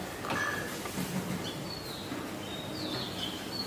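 Small birds chirping in the background: short high notes, some falling in pitch, over steady background noise. A single short slap or knock comes about half a second in.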